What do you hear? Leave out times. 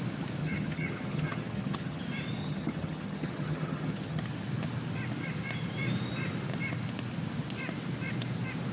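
Wood campfire popping now and then with sharp cracks, over a steady high-pitched drone of insects.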